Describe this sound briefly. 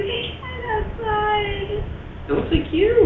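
Domestic cat meowing: one long, slightly falling meow, heard through a home security camera's microphone.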